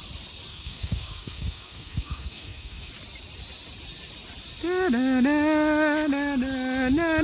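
Steady high-pitched drone of insects in the woods. From about four and a half seconds in, a person hums a tune without words in long held notes that step up and down in pitch.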